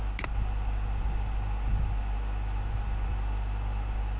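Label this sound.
computer mouse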